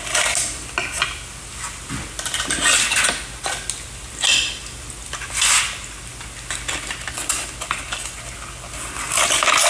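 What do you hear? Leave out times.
Crumpled aluminium foil crinkling and rustling, with light clinks against a glass jar, as wads of foil are pushed into copper sulphate solution. The sound comes in scattered bursts with short pauses between them.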